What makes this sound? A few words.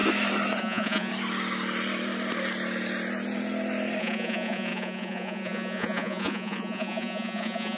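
power weeder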